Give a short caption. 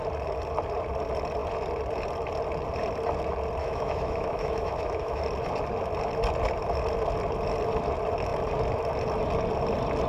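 Bicycle rolling over asphalt, heard from a handlebar-mounted camera: a steady rumble of tyre and wind noise.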